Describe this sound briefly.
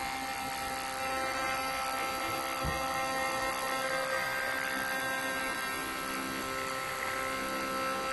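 Creality Ender 3 3D printer running: a faint electric whine of the stepper motors and fans, made of several steady tones that come and go as the print head moves.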